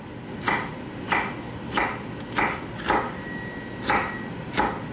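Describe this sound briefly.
Kitchen knife slicing a bell pepper on a wooden cutting board.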